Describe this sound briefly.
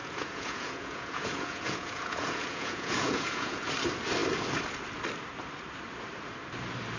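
Fabric rustling and flapping in irregular surges as a blanket is unfolded and rugs are spread and smoothed over a tent's canvas groundsheet, with soft shuffling on the floor.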